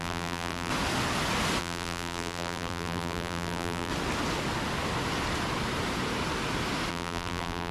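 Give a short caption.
Ocean surf breaking and washing through the shallows in a steady, loud rush.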